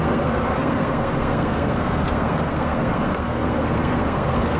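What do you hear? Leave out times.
Steady flight-deck noise of a Boeing 737-400 climbing out: a loud, even rush of airflow with engine drone and a faint steady hum, unchanging throughout.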